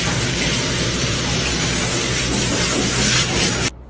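Steady hiss of water spraying from a handheld hose onto a dog in a grooming tub, cutting off suddenly near the end.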